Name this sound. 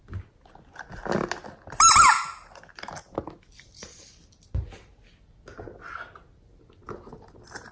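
plastic cup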